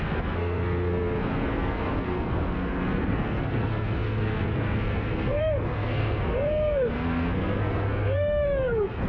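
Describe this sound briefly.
Sea-Doo jet ski engine running under way, its drone mixed with the rush of water and wind.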